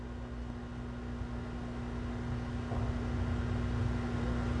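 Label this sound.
hum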